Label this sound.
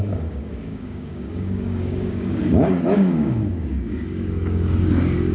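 motorcycle exhaust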